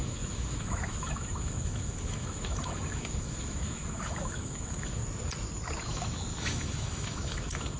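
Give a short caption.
Summer outdoor ambience: a steady high-pitched insect drone over a low rumble.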